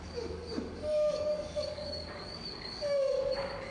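A young German Shepherd puppy whining in short, high, pitched whines, the loudest near the end. It is the frustrated whine of a dog held back from a toy held just out of reach while it learns self-control.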